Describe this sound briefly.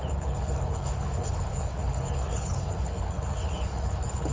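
Steady low rumble of background noise, with a few faint, short high chirps scattered through it.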